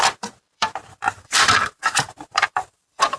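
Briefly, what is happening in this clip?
Irregular short rubbing and clicking noises, several in a row with pauses between them, from a hand moving over and tapping the plastic engine cover of an Acura.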